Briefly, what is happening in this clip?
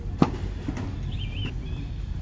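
Outdoor forest ambience with a low steady rumble.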